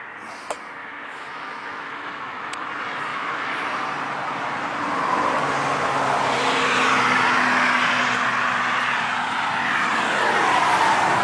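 Engine noise of a passing vehicle, building gradually over several seconds, staying loud with a low steady hum through the middle, then fading near the end.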